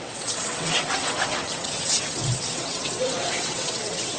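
Tap water spraying from a hose nozzle onto a plastic cutting board as a filleting knife and gloved hand are rinsed, a steady hiss that starts just after the beginning.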